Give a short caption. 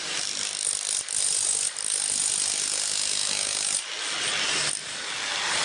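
Electric demolition hammer with a chisel bit under a DustRam dust-extraction shroud, hammering up saltillo tile, with the tile cracking and chips clattering.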